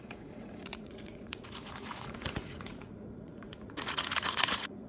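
Plastic food packaging crinkling and rustling with small clicks as a cup noodle is prepared, with a louder burst of crinkling lasting about a second, a little past the middle.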